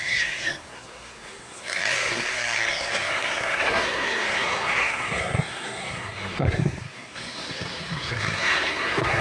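Lions growling, loudest in one short, low growl about six and a half seconds in.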